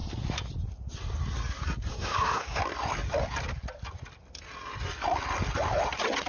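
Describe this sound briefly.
Hand ice auger drilling down through lake ice: a steady grinding rumble of the blades cutting.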